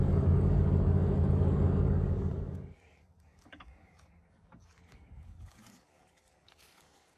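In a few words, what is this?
car interior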